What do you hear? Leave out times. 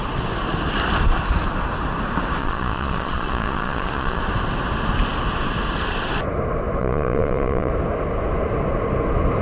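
Sea surf washing in over a rocky, pebbly shore, heard close up at the water's edge: a steady wash and hiss of foam.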